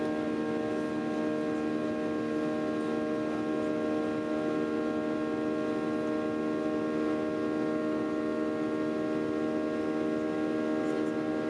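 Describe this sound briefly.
Airliner jet engines heard from inside the cabin while climbing after takeoff: a steady drone of several held tones over a constant rush of air.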